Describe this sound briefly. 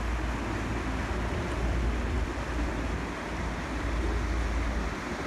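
Swift mountain river rushing over whitewater rapids, a steady rushing with no let-up, with wind buffeting the microphone in uneven low gusts.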